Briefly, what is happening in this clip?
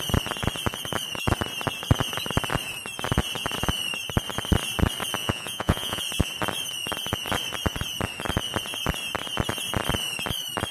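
750-shot consumer firework cake firing a rapid, unbroken stream of small crackling shots.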